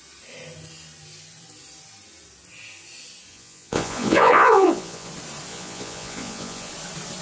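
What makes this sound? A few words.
faucet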